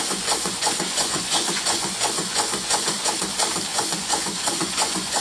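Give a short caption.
Bio-Fiz model steam engine running steadily, with a fast, even beat of exhaust and mechanical clatter as it drives a small dynamo.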